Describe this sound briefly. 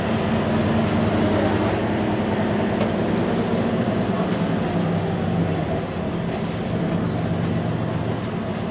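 Mercedes-Benz Citaro C2 Hybrid articulated city bus idling at a stop, a steady engine drone.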